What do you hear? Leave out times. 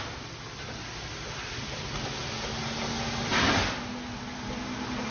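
Norfolk and Western 611, a J-class 4-8-4 steam locomotive, moving at a crawl.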